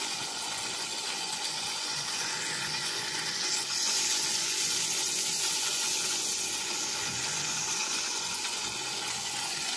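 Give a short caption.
Mini protein skimmer running on a saltwater aquarium.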